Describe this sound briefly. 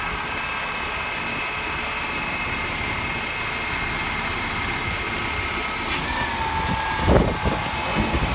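Peterbilt 520 garbage truck's diesel engine running.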